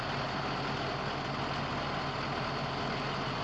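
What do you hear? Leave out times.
International DT466 7.6 L inline-six diesel engine idling steadily.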